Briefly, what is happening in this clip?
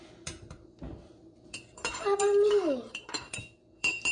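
Metal teaspoon clinking against a ceramic mug of tea as it is stirred.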